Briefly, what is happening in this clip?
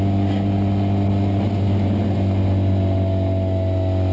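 Citroën 2CV race car's air-cooled flat-twin engine running hard at steady high revs, heard from inside the car.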